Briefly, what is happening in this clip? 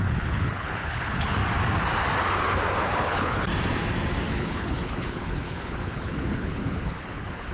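Steady loud rumble of vehicle engines and traffic.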